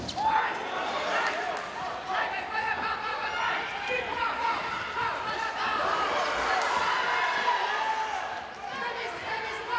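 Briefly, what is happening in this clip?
Shouting voices from the crowd and ringside in a large hall, with repeated thuds and slaps from the boxing ring as the fighters exchange punches and move on the canvas.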